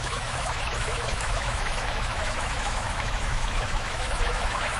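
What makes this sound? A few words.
river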